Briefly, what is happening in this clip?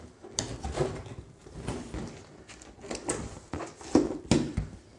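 Inflated 12-inch latex link balloons rubbing against each other and against the hands as they are handled and their tips tied together, in irregular short strokes.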